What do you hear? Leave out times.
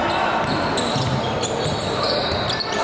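Live basketball game sound in a gym: a ball dribbled and bouncing on a hardwood court amid the echoing chatter of players and spectators in a large hall.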